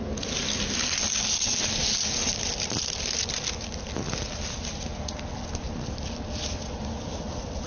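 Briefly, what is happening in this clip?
Dry pine needles and twigs crackling and rustling in irregular bursts with sharp snaps.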